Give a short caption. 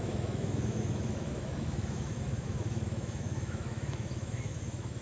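Outdoor background.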